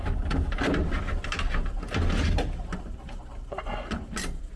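Handling noise: irregular clicks, knocks and rustling as wiring and flexible metal conduit are moved by hand, the loudest burst a little past two seconds in, over a steady low rumble.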